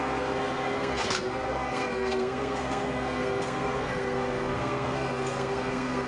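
Harsco Rail new track construction machine working: a steady mechanical drone with several held tones that waver slightly, broken by a few short sharp clicks.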